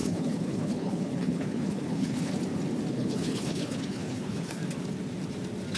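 Airbus A320 decelerating on its landing roll, heard from inside the cabin: a loud, steady rumbling roar of engine noise and wheels on the runway just after touchdown.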